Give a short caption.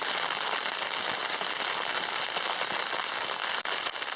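Rain pattering on a tarp overhead: a steady patter of many small drops.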